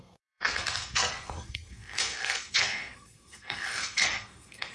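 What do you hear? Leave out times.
A cat biting and tugging at a slide slipper, knocking it about.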